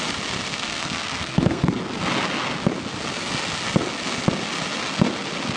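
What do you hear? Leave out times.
Fireworks display.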